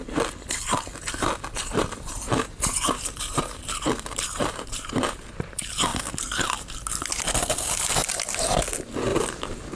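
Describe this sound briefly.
Mouthfuls of crushed ice being chewed close to the microphone.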